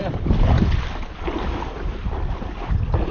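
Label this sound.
wind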